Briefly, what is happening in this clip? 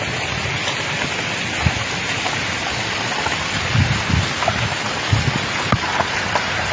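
Heavy rain pouring onto a flooded field, a steady dense hiss of drops on standing water.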